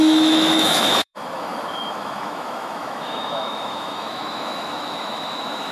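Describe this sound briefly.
Siemens Desiro Class 350 electric multiple unit running into the platform, its traction motors whining in several high steady tones, with a lower tone gliding down as it slows.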